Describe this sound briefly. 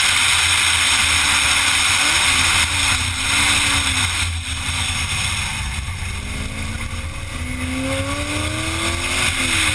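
Sports car at speed on a race track, heard from a camera mounted outside on the bodywork: a steady rush of wind over the engine.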